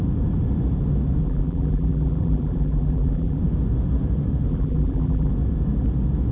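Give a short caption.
Steady low roar inside the cabin of an Airbus A321 airliner in the climb after takeoff, heard from a seat over the wing: jet engine noise and airflow over the fuselage, even and unbroken.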